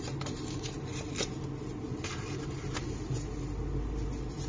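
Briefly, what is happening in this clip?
Scattered light clicks and rustling as piston-ring parts and the piston are handled on a paper-covered bench, over a steady low hum.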